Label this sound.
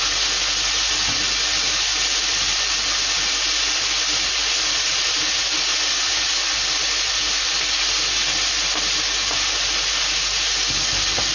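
frying meat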